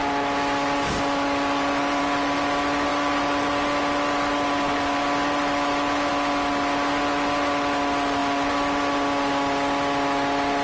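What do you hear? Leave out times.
Electric motor and propeller of an FPV model plane droning at a steady throttle.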